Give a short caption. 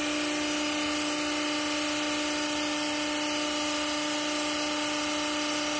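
Hydraulic pump motor of a vertical clothing baler running with a steady electric hum.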